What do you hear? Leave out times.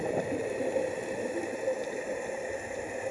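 Underwater scuba sound: a diver's regulator breathing.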